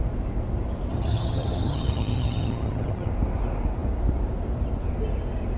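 A bird calling: a quick run of high notes starting about a second in and lasting about two seconds, with a few fainter notes later, over a steady low rumble.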